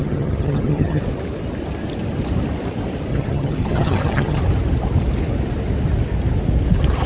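Fast, churning spillway outflow water rushing steadily, with wind noise on the microphone.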